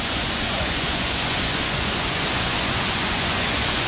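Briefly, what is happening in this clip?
Rushing water: a loud, steady, even rush with no breaks or changes.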